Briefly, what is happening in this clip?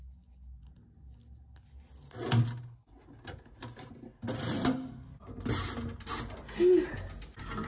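Small clicks and knocks of metal tools and parts being handled at a workbench.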